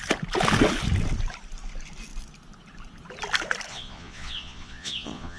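A hooked carp splashing at the surface beside a kayak, with a loud splash about half a second in and smaller splashes later. Short chirps repeat throughout in the background.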